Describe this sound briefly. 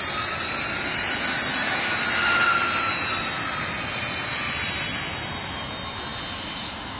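Dassault Falcon 900 trijet's engines whining as it taxis past.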